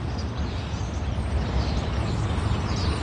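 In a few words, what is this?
cough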